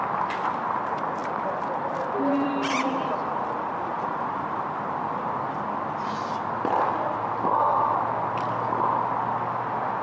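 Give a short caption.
Steady outdoor background noise around a tennis court, with scattered faint clicks and a few short calls.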